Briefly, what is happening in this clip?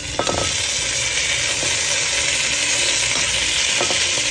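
Seared chicken pieces sizzling in hot oil as they are laid into an enamelled pot with garlic, onion and ginger.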